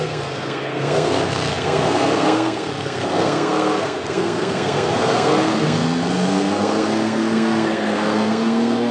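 Several demolition-derby half-ton pickup trucks' engines revving hard together, their pitches rising and falling as the trucks shove against each other; about five and a half seconds in, one engine climbs and holds a high steady pitch.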